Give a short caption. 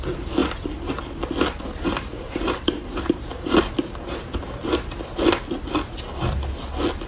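Shaved and crushed ice being bitten and chewed, a dense, continuous run of small crisp crunches.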